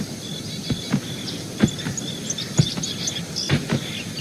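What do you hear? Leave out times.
Outdoor ambience of small birds chirping and calling, with a faint steady high-pitched drone underneath.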